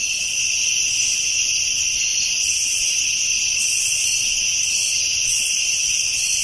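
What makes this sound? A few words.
cricket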